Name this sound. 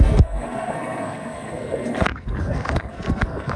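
waterfall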